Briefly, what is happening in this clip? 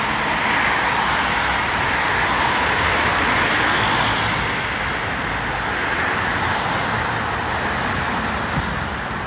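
Outdoor road-traffic noise, a steady rushing hum.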